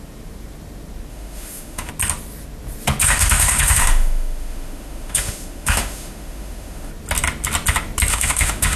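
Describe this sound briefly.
Typing on an Ajazz AK33 mechanical keyboard with clicky blue-style switches.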